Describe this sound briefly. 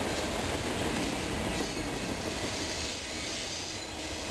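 Freight train's tank cars and covered hoppers rolling past close by.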